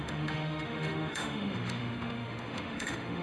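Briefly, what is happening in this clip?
Light clicks and taps of wire connectors and plastic parts being handled inside an opened microwave oven.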